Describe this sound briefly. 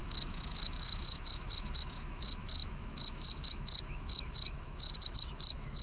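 Field cricket chirping.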